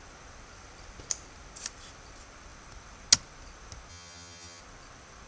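A few computer mouse clicks over a steady background hiss: two soft clicks about one and a half seconds in, then one sharp, louder click about three seconds in and a faint one just after.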